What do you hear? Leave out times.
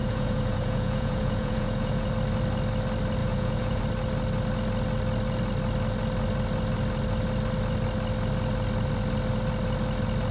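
Ford F-450 truck engine idling steadily under the open hood, with a steady whine over the running.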